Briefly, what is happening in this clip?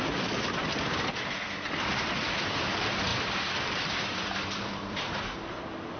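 A heavy machine's engine running, its pitch stepping up and down now and then, with scrap metal clattering and knocking as it is loaded.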